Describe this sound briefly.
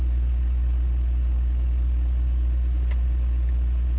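Steady low hum with a ladder of evenly spaced overtones, unchanging throughout: background noise on the recording.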